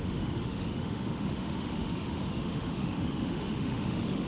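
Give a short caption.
Ocean surf breaking and washing up the sand, its rush swelling and easing with each wave.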